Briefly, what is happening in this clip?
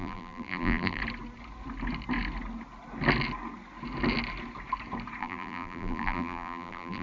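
A sculling boat under way, heard from a camera mounted on the hull: water washing along the boat.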